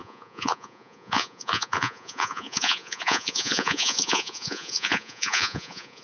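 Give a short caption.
Hands opening a trading-card pack: a run of irregular crinkles, rustles and clicks as the packaging is handled and the graded card inside is pulled out.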